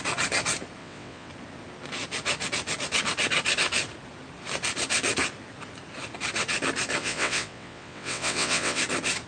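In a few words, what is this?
nail file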